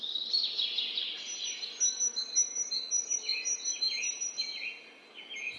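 Songbirds singing: many overlapping high chirps and short gliding notes, with a rapid run of repeated high notes through most of the stretch.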